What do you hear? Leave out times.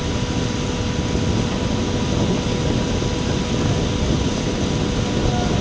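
Fishing vessel's engine running steadily at sea: a low drone with a steady whine over it, mixed with wind and water noise.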